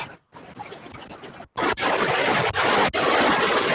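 Handling noise on a phone or tablet microphone as the device is moved: rubbing and scraping with a few clicks, patchy and cutting in and out at first, then a loud, steady rush from about halfway in until it cuts off at the end.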